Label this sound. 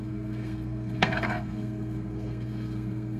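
spoon stirring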